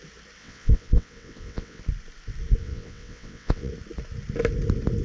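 Dull low thumps and sharp knocks picked up by an underwater camera beneath the ice: two strong thumps about half a second in, scattered clicks, then a low rumble that builds near the end.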